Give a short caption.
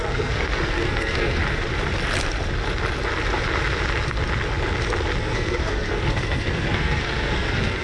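Wind buffeting a GoPro Hero 8's microphone on a moving scooter, a steady dense rush heaviest in the low end.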